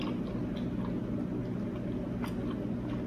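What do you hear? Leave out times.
A person chewing seafood close to the microphone, with a few faint, short mouth clicks.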